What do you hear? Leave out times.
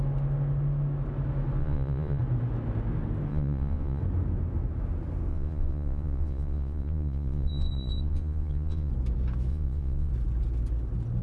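Honda Civic's D17A VTEC four-cylinder engine running under way, heard from inside the cabin over steady road rumble.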